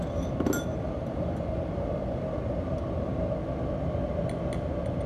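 A metal spoon clinking against a small ceramic bowl as a spice mixture is stirred, a few sharp clinks about half a second in and again near the end, over a steady background hum.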